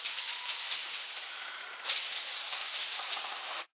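Airsoft guns firing in rapid bursts, a dense crackle of sharp shots, cut off abruptly for a moment near the end.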